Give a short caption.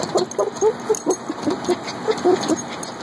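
A dog rooting in the dirt with its nose down a hole it is digging, making quick short sniffs and scrabbling noises in two runs.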